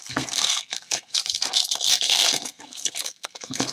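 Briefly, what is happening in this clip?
Trading card pack wrappers being torn open and crinkled by hand, one pack after another.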